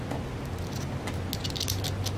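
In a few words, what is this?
watch tools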